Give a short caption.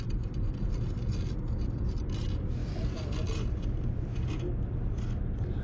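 Hands unhooking a skipjack herring from a small lure: scattered clicks and rubbing of hook and fish, over a steady low rumble.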